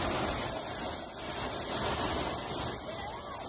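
Tall waterfall pouring down close by: a steady, loud rush of falling water.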